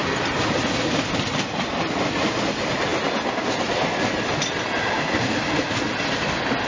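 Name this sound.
train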